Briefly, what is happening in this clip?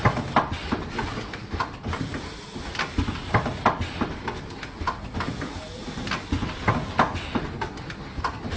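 Automatic connector assembly and inspection machine running.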